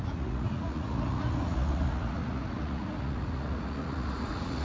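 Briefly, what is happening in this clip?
Street traffic.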